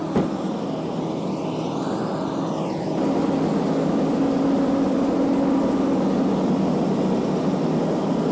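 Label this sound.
combine harvester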